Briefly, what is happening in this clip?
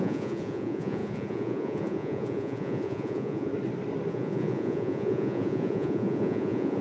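Passenger train running at speed, heard from inside the carriage: a steady rumble of wheels and coach, with faint clicks now and then.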